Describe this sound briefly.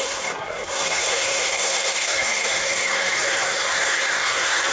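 Wood lathe running with a steady hum while a hand-held tool rasps against the spinning wooden vase blank.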